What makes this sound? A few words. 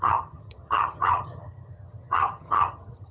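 dog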